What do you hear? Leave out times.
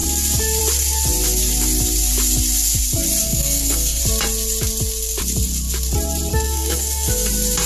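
Leftover rice frying in garlic oil in a pan, sizzling steadily as it is stirred and tossed with a wooden spatula.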